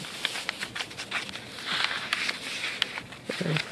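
Paper rustling as hands slide a postcard and move the coffee-dyed paper pages of a handmade junk journal, with many small scattered clicks and taps of card against paper.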